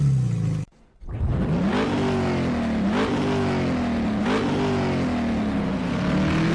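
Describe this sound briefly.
Car engine revving and accelerating, its pitch climbing and dropping back several times like shifts up through the gears.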